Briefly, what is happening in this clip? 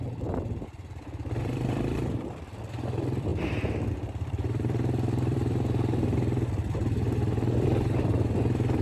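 ATV engine running under way across a bumpy field track.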